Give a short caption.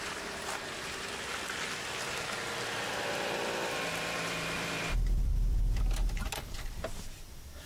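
A Subaru Outback wagon driving up and pulling into a driveway, its engine and tyre noise growing as it nears.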